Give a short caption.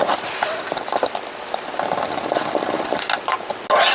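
Irregular metallic clicks, taps and small rattles of a screwdriver and loose screws against an aluminium housing while it is being unscrewed and taken apart.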